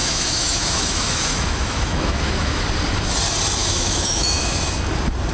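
Steady city traffic noise heard from a moving bicycle, with a large truck close alongside and wind rumbling on the microphone; the hiss swells and eases a couple of times.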